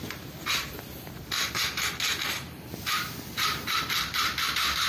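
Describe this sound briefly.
Small DC gear motors of a two-wheel robot car, driven by PWM, whining as the car runs.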